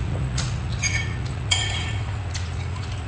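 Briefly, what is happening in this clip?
A metal spoon clinking and scraping on a ceramic plate.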